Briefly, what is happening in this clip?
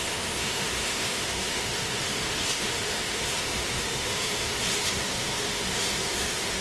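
Chicken pieces sizzling in a stainless steel frying pan.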